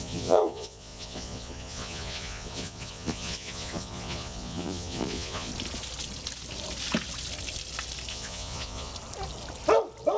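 Garden hose spraying water over a gutted pig carcass on a table, a steady hiss and spatter. Three short, loud calls cut through it, one about half a second in and two close together near the end.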